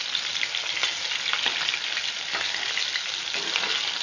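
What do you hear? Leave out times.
Rohu fish steaks shallow-frying in hot oil in a kadai: a steady sizzle full of small crackles and spitting pops. Now and then a spatula scrapes and nudges the pieces in the pan.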